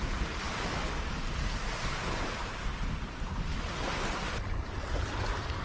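Strong wind buffeting the microphone: a steady rushing noise with a low rumble that rises and falls with the gusts.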